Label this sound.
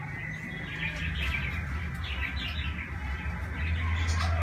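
birds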